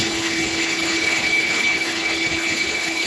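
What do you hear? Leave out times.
Ridgid wet/dry shop vacuum running steadily, sucking up the last standing water from the floor of a drained pool.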